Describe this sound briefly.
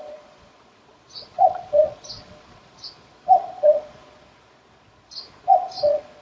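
Common cuckoo calling its two-note "cuckoo".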